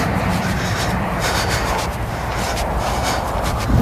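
Steady low rumble of wind on the microphone in an open field, with no distinct sound events.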